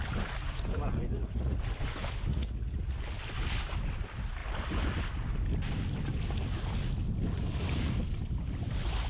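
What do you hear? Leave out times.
Wind buffeting the microphone in a steady low rumble.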